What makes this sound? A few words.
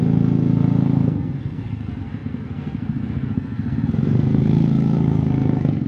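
engine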